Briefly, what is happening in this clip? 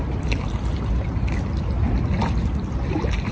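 Gentle lake water lapping against a stone embankment.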